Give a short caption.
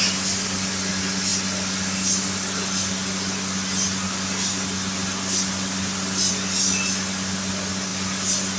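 Compressed-air paint spray gun hissing as paint is sprayed onto the car body.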